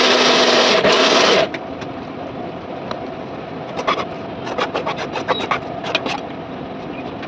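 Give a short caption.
A perforated steel ladle scraping and clicking against a metal kadai as thick tomato gravy is stirred, over a steady hum.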